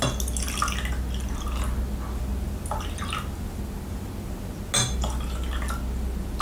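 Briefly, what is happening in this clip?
Coloured water being poured from glass tumblers into a clear glass, trickling and dripping, with several sharp clinks of glass against glass and the table.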